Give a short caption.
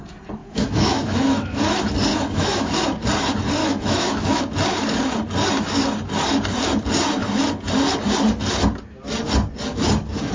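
Electric drum-type drain-cleaning machine running, its spinning steel cable scraping and rattling through the worker's gloved hand as it is fed into a kitchen drain line clogged with grease.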